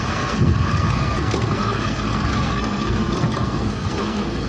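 Vehicle driving over a rough dirt track: steady engine and road noise with scattered rattles and knocks.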